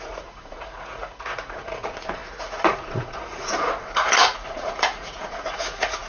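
Cardboard packaging handled and unfolded by hand: light rustling and scraping with a few sharp taps and clicks, the loudest about four seconds in.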